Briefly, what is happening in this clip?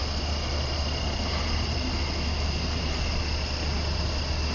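Steady chorus of night insects, a continuous high trilling, over a low steady hum.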